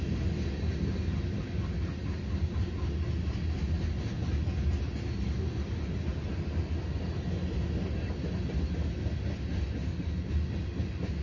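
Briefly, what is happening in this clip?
Grain train's covered hopper cars rolling past at speed, steel wheels running on the rails with a steady, even noise strongest in the low end.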